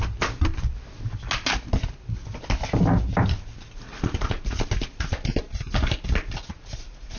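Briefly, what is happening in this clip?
Oracle cards being shuffled by hand.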